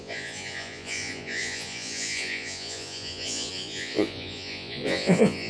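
Steady chirring of insects in the garden, with some bird chirps. About four seconds in comes one short close-up mouth sound from the eater, and just after five seconds two louder ones in quick succession.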